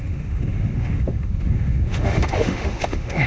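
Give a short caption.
Wind rumbling on the microphone.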